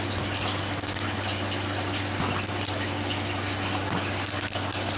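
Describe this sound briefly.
Sparse small clicks and taps of fingers handling a plastic capsule egg and picking at its shrink-wrap sleeve.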